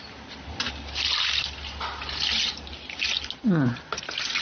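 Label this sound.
pouring water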